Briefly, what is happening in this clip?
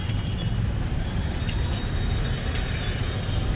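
Road traffic noise.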